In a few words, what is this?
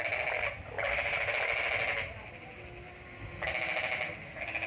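animal calls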